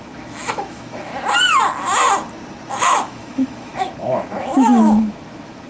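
Three-week-old baby fussing in about four short cries that rise and fall in pitch, the last and loudest near the end.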